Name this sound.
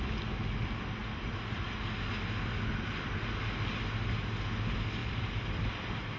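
ferry engine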